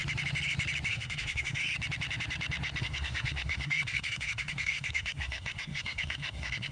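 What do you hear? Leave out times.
Kingfisher nestlings in the nest giving a continuous fast, buzzy churring call.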